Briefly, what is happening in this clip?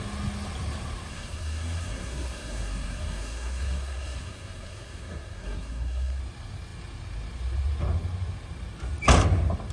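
Heavy diesel earthmoving machinery running with a low rumble that rises and falls.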